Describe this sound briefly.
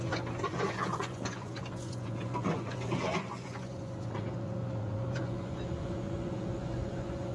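JCB 3DX backhoe loader's four-cylinder diesel engine running steadily under the hydraulic load of the backhoe arm, with scattered clunks and rattles of stone as the bucket works a heap of broken rubble.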